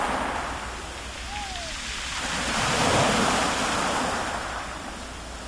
Small Waves crashing on a on shale beech with nearby footsteps and people. Recorded using a TASCAM DR-05 with wind muffler. Both ends left open for your own editing fade. On playback, there seems to be a very high pitched 'tick' in places. This is NOT part of the original recording and is NOT included when 'Downloaded'. I think this must be a slight fault on the web site.